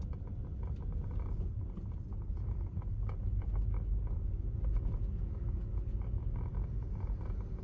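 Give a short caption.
Van driving on town roads, heard from inside the cabin: a steady low engine and road rumble.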